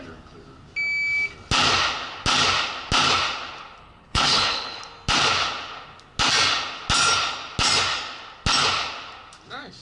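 A shot timer's start beep, then nine pistol shots fired at steel plates over about seven and a half seconds, each crack followed by a ringing tail. This is a timed Steel Challenge string that the timer scores at 7.73 seconds.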